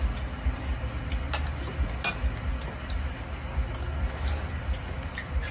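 Insects chirring steadily in a thin, high tone, over a low rumble, with two sharp clicks a little under a second apart around one and a half seconds in.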